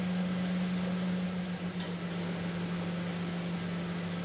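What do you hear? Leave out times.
Steady low hum over a background hiss.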